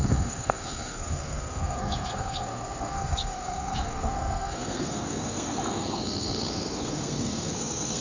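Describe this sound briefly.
Steady high-pitched drone of summer insects, cicadas by the season and setting.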